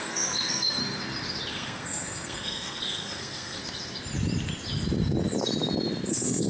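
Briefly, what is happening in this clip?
Small birds chirping and trilling throughout.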